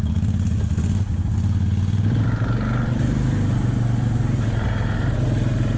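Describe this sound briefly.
ATV engine running under way on a muddy trail, its pitch rising and falling with the throttle.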